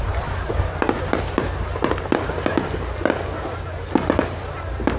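Aerial fireworks exploding: a string of about a dozen sharp bangs, starting about a second in, some coming in quick pairs and triplets.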